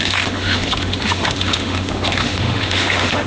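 Water lapping and slapping against a small inflatable boat's hull, with many irregular sharp clicks and taps over a steady low hum.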